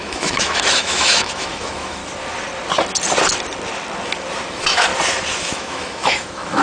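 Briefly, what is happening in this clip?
Boston terrier–pug cross puppy scrabbling, lunging and pouncing on a puppy pad: scattered claw clicks, scuffs and rustling.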